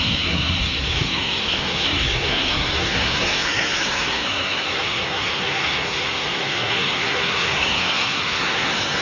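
Jet aircraft engines running steadily, a high hiss with no change in pitch. Wind buffets the microphone during the first two seconds or so.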